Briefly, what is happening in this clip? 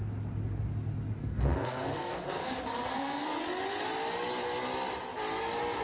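Ford Mustang engine running low and steady.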